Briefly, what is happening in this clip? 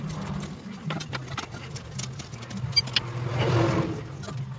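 Scattered metallic clicks and clinks of an open-end wrench on the mounting bolts of a rear drum-brake wheel cylinder as it is unscrewed, over a steady low hum.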